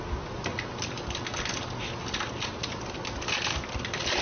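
A foil Contenders football card pack being torn open and the cards slid out and handled, heard as faint crinkling and scattered light clicks. The clicks grow busier and louder near the end.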